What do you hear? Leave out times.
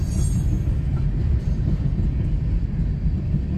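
An empty coal train's cars rolling past with a steady low rumble.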